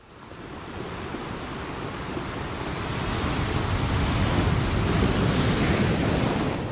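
Ocean surf rushing, fading in from silence, building to its loudest near the middle and fading away near the end.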